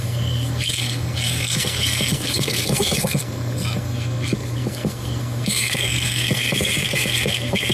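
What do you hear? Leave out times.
Axial SCX24 micro RC crawler driving over rock.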